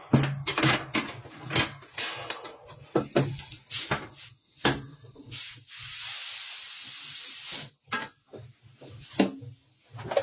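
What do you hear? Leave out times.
Scattered metal clanks and knocks as a tire is set on a pneumatic tire spreader.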